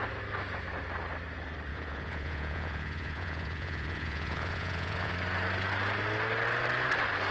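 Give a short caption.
Motorcycle engine and wind rush heard from on board: the engine drops in pitch and the wind dies down as the bike slows into a tight bend.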